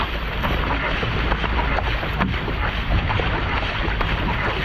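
Flatwater racing kayak under way: the paddle blades splash in stroke after stroke and water rushes along the hull, with wind buffeting the microphone as a steady low rumble.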